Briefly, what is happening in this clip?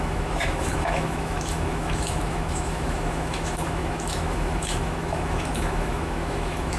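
A person chewing a mouthful of egg chow mein noodles, with soft wet smacks and clicks now and then over a steady low hum.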